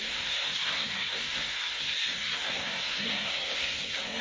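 Car AC refrigerant recovery-and-recharge machine running: a loud, steady hiss like rushing gas, with a low, even pulsing underneath.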